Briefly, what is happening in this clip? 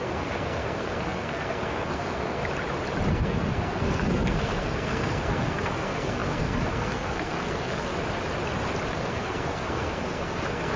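Steady rain mixed with running water.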